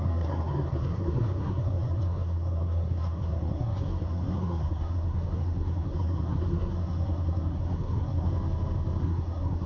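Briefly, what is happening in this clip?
BMW E36 race car's 2-litre M52 straight-six running at low revs, heard from inside the stripped cabin.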